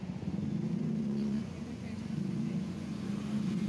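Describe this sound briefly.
Street traffic.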